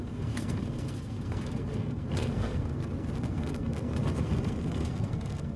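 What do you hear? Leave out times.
Steady low road and engine rumble heard inside a car driving on a gravel road, with a few faint ticks scattered through it.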